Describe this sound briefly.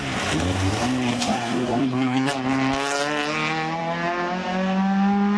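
Peugeot 206 rally car driven hard on a tarmac stage: the engine revs climb and fall through quick gear changes and lifts for corners, across several passes of the car.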